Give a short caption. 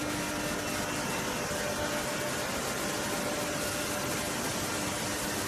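Straw pellet production line machinery running: a steady, even mechanical din with a couple of constant hum tones through it.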